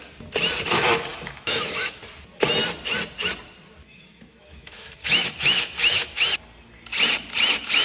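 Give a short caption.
Cordless drill-driver run in many short trigger bursts, each a brief whine that rises and falls in pitch.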